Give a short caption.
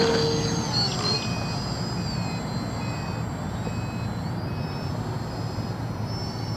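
Electric motor and propeller of a Cessna TTX foam RC plane at full take-off throttle: a steady high whine that fades away as the plane climbs off.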